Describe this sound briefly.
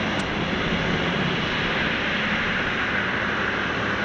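Boeing 777-300ER's twin GE90 turbofan engines running at taxi power as the airliner rolls slowly past: a steady jet rush with a low hum underneath.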